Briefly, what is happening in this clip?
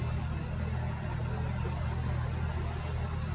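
Boeing 787 airliner's jet engines on approach: a steady low rumble with an even hiss above it.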